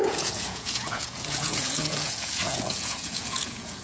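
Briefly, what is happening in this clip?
Rottweiler puppies growling as they tug at a bite sleeve.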